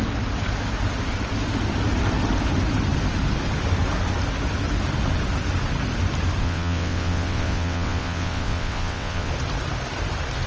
Xiafu, Linkou Dist. - Water sound
Stream, birds
Sony PCM D50